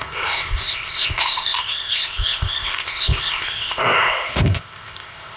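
Birds calling repeatedly in short arched chirps. About four and a half seconds in, a brief loud thump with rustling stands out above them.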